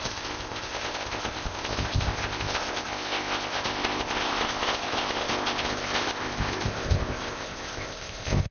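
Heavy rain pouring onto wet pavement and parked cars, a dense steady hiss that cuts out for an instant near the end.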